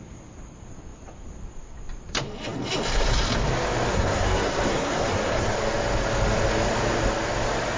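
A sharp click about two seconds in, then the 1981 Jeep CJ7's engine, with its Weber 32/36 carburettor, comes in about two and a half seconds in and idles steadily.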